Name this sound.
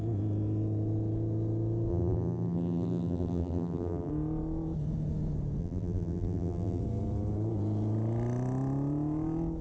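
motorcycle engine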